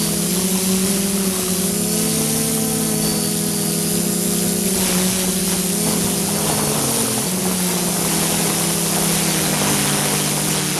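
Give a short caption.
DJI F550 hexacopter's six brushless motors and propellers running, heard close up from on board: several hums near the same pitch that drift up and down against each other as the motors change speed, over a steady rush of wind.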